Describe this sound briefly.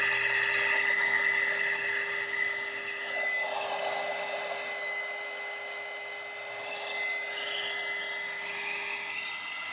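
Electric heat gun running steadily on heat-shrink tubing over soldered wires, its motor whine holding one pitch.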